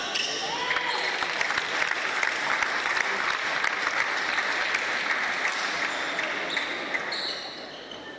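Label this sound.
crowd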